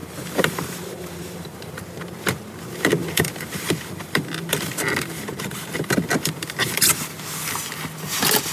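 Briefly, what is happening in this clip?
Hands working on a car's bare steering column during a clock spring fitting: scattered small plastic clicks and rattles of parts and connectors.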